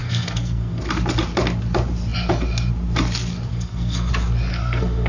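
Irregular small clicks and taps of a screwdriver and wire working plastic screw terminals on relays and contactors, over a steady low hum.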